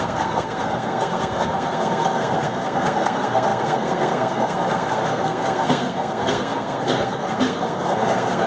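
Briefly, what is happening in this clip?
A steady mechanical hum like a running motor.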